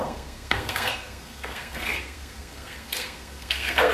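Steel plastering trowel scraping wet perlite gypsum plaster onto the wall along a corner bead, in a series of short scraping strokes, the loudest near the end.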